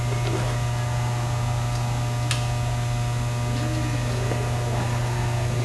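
Steady low electrical hum, with a single sharp click about two seconds in.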